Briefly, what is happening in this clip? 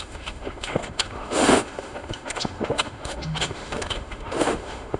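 Close-up eating sounds of spicy rice noodles in broth.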